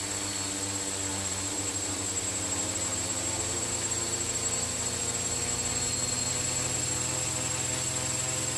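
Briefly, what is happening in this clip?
Brushless motors and propellers of a homemade multirotor drone running steadily, a high-pitched whine over a lower hum.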